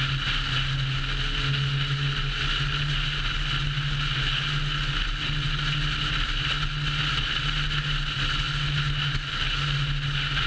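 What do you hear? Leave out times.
Car cruising at steady highway speed: a constant low engine drone under steady road and wind noise, with no change in speed.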